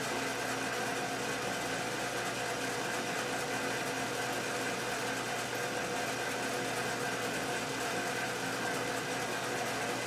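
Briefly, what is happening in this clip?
Metal lathe running steadily on power feed, turning a round piece of hard steel stock: an even mechanical hum with several steady tones from the motor and gearing, unchanging throughout.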